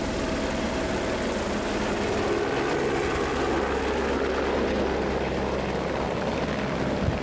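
Helicopter taking off close by and flying away, its rotor and engine noise loud and steady. It cuts off abruptly near the end.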